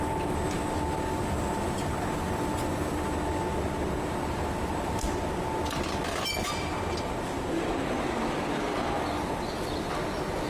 This recording is the first of two, one made when I went to the train station. This aisle is mostly very very busy, but now very very empty...